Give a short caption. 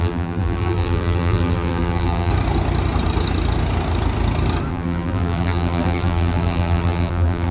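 Diesel engines of a Swaraj tractor and a JCB backhoe loader running steadily.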